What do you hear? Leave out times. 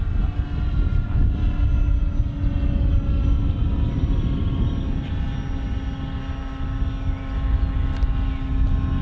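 Electric motor and propeller of a radio-controlled model aircraft flying overhead: a steady, multi-pitched whine whose pitch slowly glides as the plane passes.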